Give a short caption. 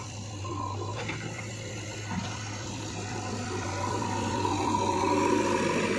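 JCB 3DX backhoe loader at work.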